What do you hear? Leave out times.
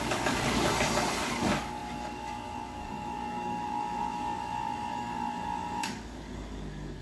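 Electric centrifugal juicer running with a steady whine.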